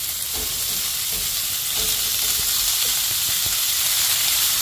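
Raw cubes of beef chuck roast sizzling in hot oil as they are laid piece by piece into a hot stainless steel skillet to brown. The sizzle grows gradually louder as more pieces go in.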